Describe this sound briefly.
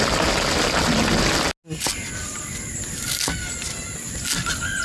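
Snails frying in a steel wok, a dense steady sizzle.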